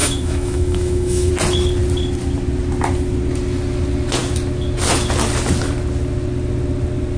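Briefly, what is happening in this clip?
A handful of faint, scattered taps and a brief soft rustle as a kitten shuffles about inside a fabric play tunnel, over a steady low hum.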